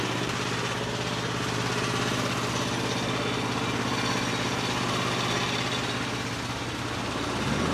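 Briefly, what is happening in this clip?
Small gasoline engine of a Frontier OS23 portable bandsawmill running steadily.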